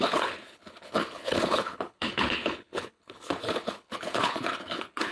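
Cardboard accessories box being handled and opened: irregular bursts of rustling and crinkling packaging.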